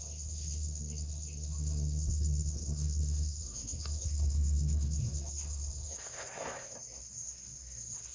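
Steady high-pitched insect chirring over a low hum. About six seconds in, a short splash as a hooked fish is pulled up out of the river water.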